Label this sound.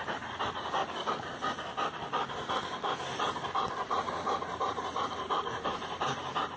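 dog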